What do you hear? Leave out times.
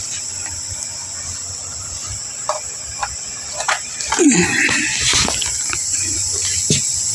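Steady high-pitched chirring of crickets in the background.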